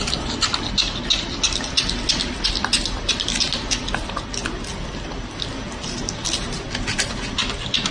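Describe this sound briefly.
A small monkey nibbling and chewing a snack: faint, quick, irregular crisp crunches and clicks from its bites.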